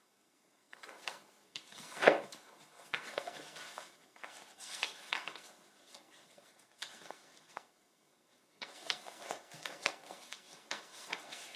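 Paper pages rustling as sheets of notes are turned and leafed through by hand, in two stretches with a short pause near the middle; the loudest, sharpest rustle comes about two seconds in.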